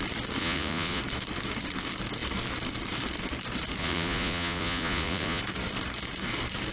Bike Chain Peddling
A close up recording of my bike chain pedalling while the bike was stationary.